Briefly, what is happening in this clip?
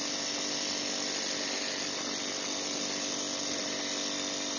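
Small Honda four-stroke engine on a motorized bicycle running at a steady speed, with wind and road noise.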